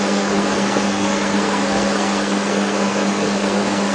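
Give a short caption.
Steady electrical hum with an even hiss from a mains-powered appliance running in the room.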